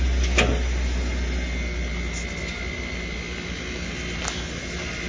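Daikin Rebel VRV package unit running with its failing inverter compressor, a heavy low hum that weakens and turns unsteady about halfway through, over a steady high whine. The technician suspects the compressor is intermittently getting tight and drawing current spikes. A single sharp knock comes about half a second in.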